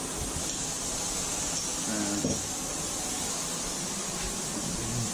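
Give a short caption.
Beef burger patties frying in a pan, a steady sizzling hiss, with scattered sharp knocks and clatters of plates, utensils and a knife on a wooden chopping board.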